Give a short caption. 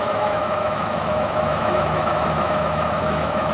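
Automatic carpet washing machine running: its motors turn a row of rotating scrubbing brush discs over a wet carpet, with a steady whine over an even mechanical noise.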